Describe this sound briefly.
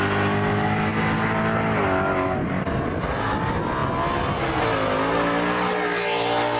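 Performance cars accelerating hard past one after another, engines revving up with repeated rises and drops in pitch as they shift gears.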